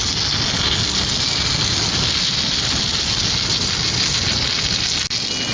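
Steady crackling hiss of automatic submerged-arc welding cladding a steel roll under a bed of flux. A little over five seconds in it cuts to a different steady noise with a few faint high whining tones, where a gas torch flame is heating the roll.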